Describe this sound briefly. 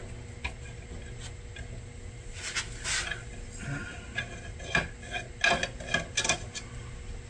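Irregular small clicks and ticks of a precision screwdriver and small screws working on the metal housing of an xTool D1 Pro laser module as it is taken apart.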